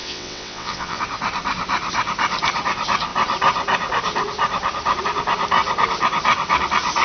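A dog panting quietly in fast, even breaths, softer for the first second and then steady; it fits the nursing mother panting while her newborn puppies feed.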